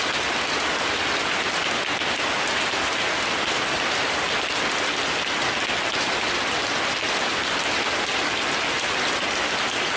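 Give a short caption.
Steady rain falling, with many individual drops ticking sharply against a window pane.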